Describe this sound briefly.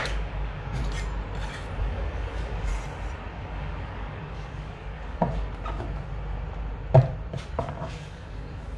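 Kitchen knife chopping food on a cutting board: a few scattered cuts.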